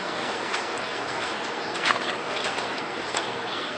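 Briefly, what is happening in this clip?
City street ambience: a steady background hiss of the street with small birds chirping here and there. A few sharp clicks or taps stand out.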